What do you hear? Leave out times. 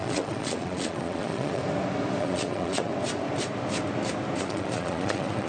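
Chef's knife chopping on a plastic cutting board: irregular sharp taps, some in quick runs, over steady background noise.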